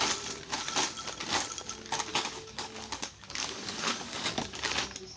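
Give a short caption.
Dry cinnamon cereal squares poured from a plastic bag into a ceramic bowl.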